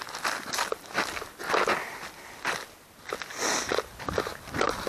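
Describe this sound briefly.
Footsteps crunching irregularly over dry ground.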